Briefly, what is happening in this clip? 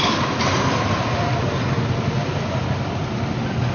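Go-kart engines running on a track: one kart's small engine rises in pitch as it speeds up.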